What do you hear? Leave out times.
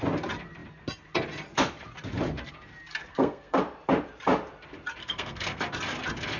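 Rusted steel trailer fender being wrenched back and forth by hand and torn free, with many rapid sharp cracks and clanks of bending, tearing sheet metal.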